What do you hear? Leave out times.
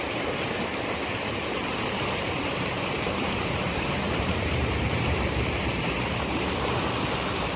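Shallow creek water rushing over rocks.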